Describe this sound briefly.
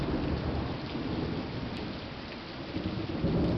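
Thunderstorm with steady rain falling.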